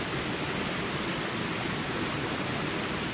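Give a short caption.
Shallow rocky river running over small rapids: a steady rushing of water.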